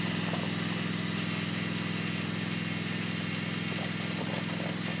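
22-horsepower Simplicity Regent lawn tractor engine running steadily at an even speed under load, towing a two-ton car on a strap.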